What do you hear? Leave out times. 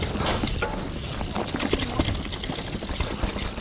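Mountain bike running down a dirt forest trail: tyres rolling over dirt and dry leaves, the bike rattling and clicking over bumps, with a steady low wind rumble on the camera microphone.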